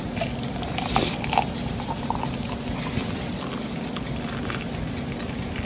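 Hot water poured from a stainless steel kettle into a ceramic mug, a faint trickling and splashing, with two small clicks a little over half a second in.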